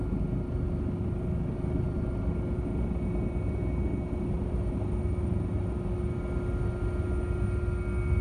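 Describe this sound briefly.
Rescue helicopter heard from inside the cockpit on its landing approach: steady engine and rotor noise with a high, even whine.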